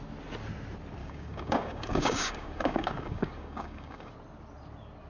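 Footsteps on old weathered wooden planks: a handful of irregular knocks and one short scrape, bunched in the middle and fading out toward the end.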